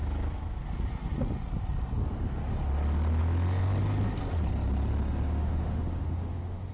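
Heavy wind buffeting on the microphone, loud and rumbling, over a 2019 Honda Monkey's 125cc single-cylinder four-stroke engine pulling away and accelerating.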